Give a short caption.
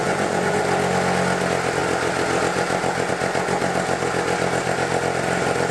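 1971 Arctic Cat Panther's 303 Wankel rotary engine running steadily while fuel is fed by hand into the intake. It doesn't sound like it's hitting quite right, which the owner thinks could be a bad apex seal.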